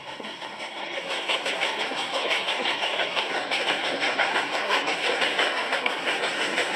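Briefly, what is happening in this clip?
A train running on the rails.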